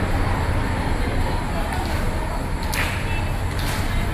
Beitou, Taipei - In the bottom of the track
In the bottom of the track, Environmental Noise, Sony PCM D50 + Soundman OKM II